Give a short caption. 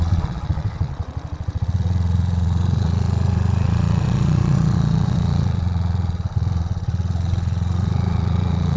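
Kawasaki ZX130's rebuilt four-stroke single-cylinder engine pulling away and accelerating under load.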